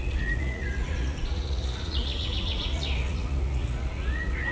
Waldpark, Mannheim, Deutschland - Vögel und die Glocken
Waldpark, dichter Laubwald, buntes Treiben der Vögel, Kirchenglocken laden zum Samstagabend-Gottesdienst ein